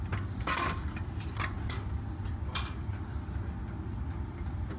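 Gym room noise: a steady low hum with a few sharp knocks or clacks, the loudest about a second in.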